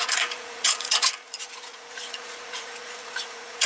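Metallic clicks and ticks in a few short clusters as a large dial-type hand torque wrench is heaved on a nut and socket, tightening it to over 500 foot-pounds.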